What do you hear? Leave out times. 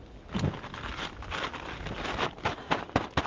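Irregular crunching, rustling and clicks from camp gear being handled, with steps in icy snow.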